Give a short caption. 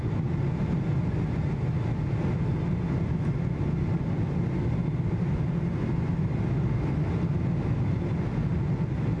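Steady cabin noise inside a Boeing 777-200 on approach with its wing flaps extended: a low, even rumble of jet engines and airflow with a faint steady whine above it.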